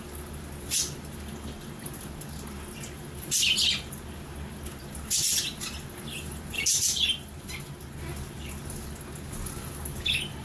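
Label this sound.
budgerigar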